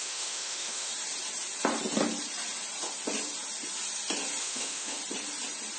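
A tomato and chilli masala sizzling in mustard oil in a steel kadhai on a gas flame. From about one and a half seconds in, a metal spatula scrapes and stirs it against the pan in short strokes.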